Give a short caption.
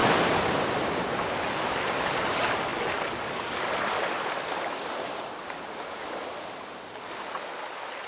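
Ocean waves washing in.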